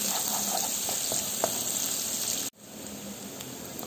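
Sliced shallots and garlic sizzling in hot oil in a frying pan while a wooden spatula stirs them; they are being cooked until wilted and fragrant. The sizzle drops suddenly a little under three seconds in and carries on quieter.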